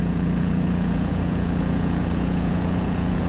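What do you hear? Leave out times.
Homemade off-road go-kart's 670cc V-twin engine running at low speed.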